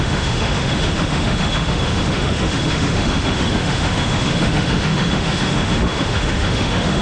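NSW 59 class steam locomotive 5917 working hard as it hauls a passenger train: a steady heavy rushing and rumble, with a faint steady high whine over it.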